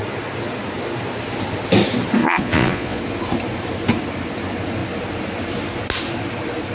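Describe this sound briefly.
Kitchen clatter.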